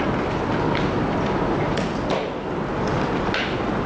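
A few light clicks and knocks of handling as a smartphone is unplugged from its charging cable, lifted out of a zippered charger case and set down on a wooden desk, over a steady background hiss.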